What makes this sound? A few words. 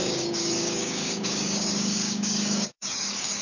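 spray gun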